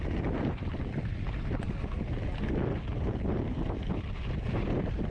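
Heavy wind noise buffeting a GoPro action camera's microphone during a mountain bike ride, with the steady rattle and crunch of the bike's tyres on a loose gravel track.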